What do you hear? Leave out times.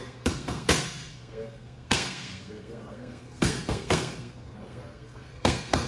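Boxing gloves landing on focus mitts.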